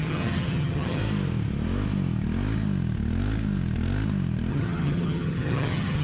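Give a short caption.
Bajaj Dominar 400's single-cylinder DOHC engine revved over and over through its dual exhaust, the pitch rising and falling in quick repeated throttle blips from a brief idle.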